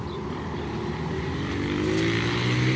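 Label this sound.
vehicle engine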